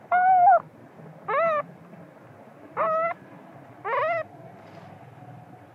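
Baby macaque crying in four short, high whimpering calls, some rising at the start, a second or so apart. It is the fussy crying of a sleepy infant at its mother's breast.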